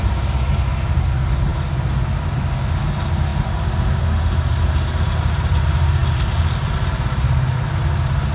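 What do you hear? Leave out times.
Freight train climbing a grade past the listener, its cars rolling on steel rails under the steady low running of diesel locomotive engines working under load.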